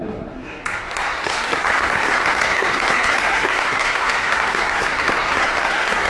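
Audience applauding: a brief hush, then clapping begins just under half a second in, swells quickly and holds steady.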